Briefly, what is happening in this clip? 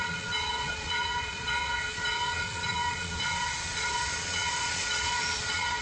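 Railroad grade-crossing warning bells ringing steadily in a fast repeating pattern while the crossing gates lower, over a low rumble.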